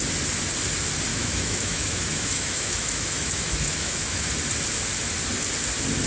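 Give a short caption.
Heavy thundershower rain falling steadily.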